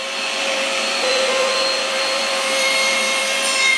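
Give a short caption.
Table-mounted router running at speed, its bearing-guided bit cutting along the edges of a wooden block: a steady high motor whine over rough cutting noise that shifts as the wood is fed.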